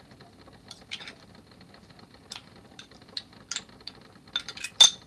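Scattered small clicks and taps from hands handling things at a table, irregularly spaced, the sharpest one about four and a half seconds in.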